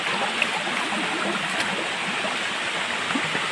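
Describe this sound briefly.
Shallow stream rushing over rocks, with a waterfall ahead: a steady hiss of moving water.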